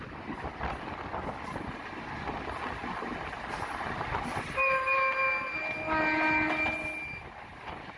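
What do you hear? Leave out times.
EMD GL18B diesel locomotive running along the track.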